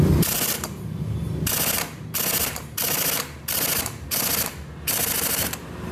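Impact wrench hammering in about seven short rattling bursts, driving the flywheel (magneto rotor) nut tight on a Honda Supra X 125 engine.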